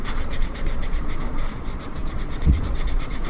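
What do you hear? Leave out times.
Felt-tip marker colouring in on paper, scratching in rapid back-and-forth strokes.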